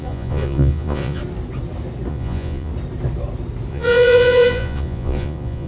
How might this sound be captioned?
Soundscapes > Other
Talyllyn Railway
Recording from the inside of a train carriage on the Talyllyn heritage railway. You can hear the clanking of the train and a whistle at the end.
clatter, locomotive, rail, whistle